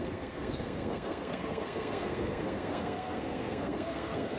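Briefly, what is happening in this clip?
Mumbai suburban electric multiple-unit trains running on parallel tracks, heard from the open doorway of one of them: a steady rumble of steel wheels on the rails.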